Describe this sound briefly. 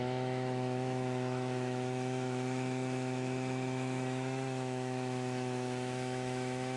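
Tractor diesel engine running at a steady speed, driving a New Holland BC5070 square baler through its PTO shaft, with the baler's chain drive running.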